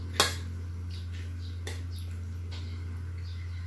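Spoon and fork clicking against a plate while eating: one sharp click about half a second in and a few fainter ones later, over a steady low hum.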